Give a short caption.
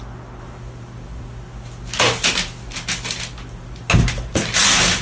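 Crow pecking and stepping on newspaper spread over the floor.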